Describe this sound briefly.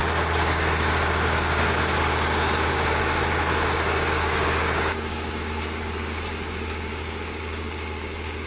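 Fiatagri 160-90 DT tractor's six-cylinder turbocharged 8.1-litre Fiat engine working under load, pulling a four-furrow plough.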